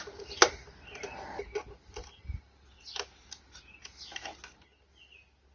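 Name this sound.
screwdriver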